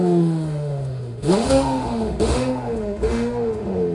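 A vehicle engine revving: its note sinks slowly, then climbs sharply about one and a half seconds in, with two more short rises and falls before settling lower.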